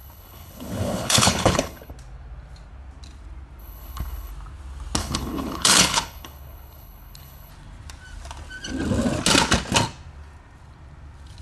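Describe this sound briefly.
Plastic toy cars and a toy figure on a skateboard being handled and pushed across artificial grass.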